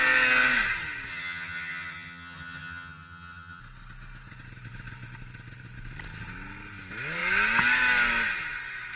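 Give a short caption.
Polaris Pro RMK Assault snowmobile's two-stroke engine revving hard in about half a dozen bursts, each rising quickly and holding high before dropping back to idle. The sled is stuck in deep powder and the rider is throttling to free it.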